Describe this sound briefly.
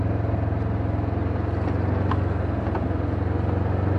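A vehicle engine running steadily, with scattered clicks and rattles over it.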